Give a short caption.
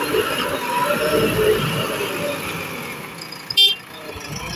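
JCB 3DX Super backhoe loader's 74 hp diesel engine running and revving as the machine works.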